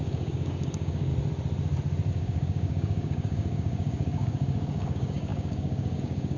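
An engine idling steadily, with a rapid, even low pulse.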